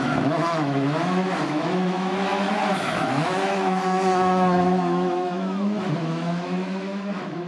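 Volkswagen Polo GTI R5 rally car's turbocharged four-cylinder engine running hard through a roundabout, the revs dipping and climbing again about a half and three seconds in, then holding high and steady.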